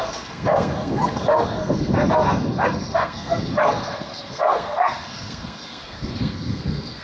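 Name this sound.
animal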